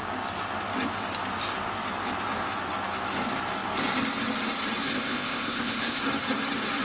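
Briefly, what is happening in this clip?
Metal lathe running with the tool cutting a spinning workpiece.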